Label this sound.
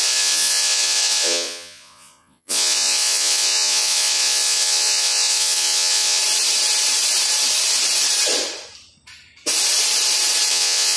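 air blow gun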